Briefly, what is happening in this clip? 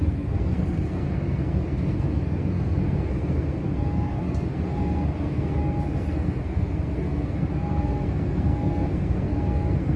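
Steady low rumble of outdoor city and waterfront background noise.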